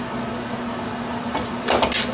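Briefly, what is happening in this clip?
Light clicks and taps of a small synchronous geared motor being handled and fitted against a thin sheet-metal mounting bracket.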